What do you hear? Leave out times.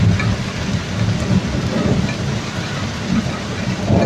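Steady hiss of rain during a thunderstorm.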